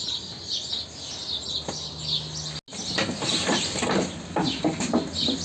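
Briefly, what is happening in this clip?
Many small birds chirping and twittering without a break, with now and then a short knock or tap.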